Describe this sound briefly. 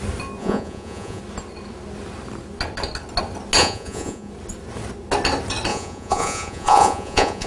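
Cups and bowls clinking and knocking as they are set into a dishwasher's top rack: a string of separate knocks, some ringing briefly.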